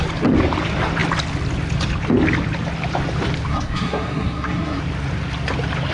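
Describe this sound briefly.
Canoe paddling.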